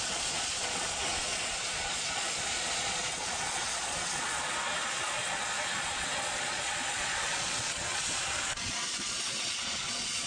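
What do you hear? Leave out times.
Handheld plasma cutter cutting through steel plate: a loud, steady hiss of the arc and its air.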